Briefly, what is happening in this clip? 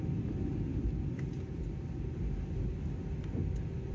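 Cabin noise of an Airbus A320 taxiing: a steady low rumble of the engines at taxi power and the wheels rolling on the taxiway, with a constant hum running through it.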